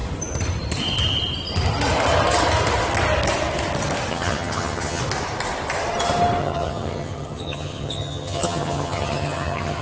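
Indoor ball game on a hard court: many short, high sneaker squeaks on the floor, with ball bounces and thuds and players calling out. The voices are loudest about two seconds in.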